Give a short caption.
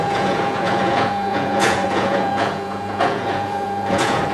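Desktop cutting machines and a printer running: a steady motor whine with shorter tones that start and stop, and irregular clicks as the mechanisms move.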